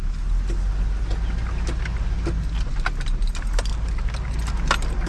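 Pickup truck driving, heard from inside the cab: a steady low engine and road rumble with scattered light clicks and rattles.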